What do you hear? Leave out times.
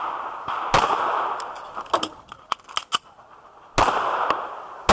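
Semi-automatic pistol fired in a course of fire.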